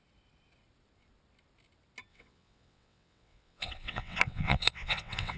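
A single metal click a little over two seconds in, then about two seconds of loud, rapid metallic rattling and knocking as a Suzuki Burgman 400's rear brake caliper is worked loose and pulled off the brake disc.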